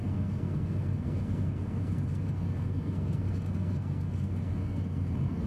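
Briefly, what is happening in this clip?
Cabin noise of an Airbus A350-900 taxiing: a steady low rumble with a faint whine from its Rolls-Royce Trent XWB engines that drifts slightly lower in pitch.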